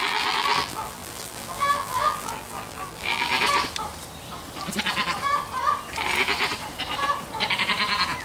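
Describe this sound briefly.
Goats bleating repeatedly: about five wavering calls.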